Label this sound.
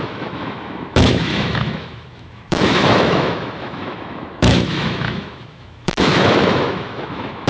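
firework cake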